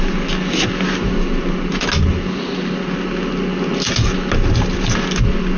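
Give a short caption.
Thin 18-gauge electrical wire being pulled and threaded by hand through holes drilled in wooden rafters overhead: irregular rustles, scrapes and light clicks, over a steady low hum.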